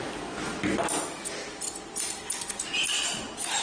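A sharp knock about a second in, then a run of quick, light metallic clicks and snips from grooming scissors and a steel comb working through a dog's coat.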